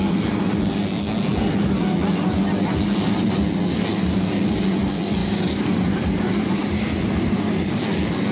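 A pack of stock underbone motorcycles racing on a dirt track, their engines droning together in a loud, steady din.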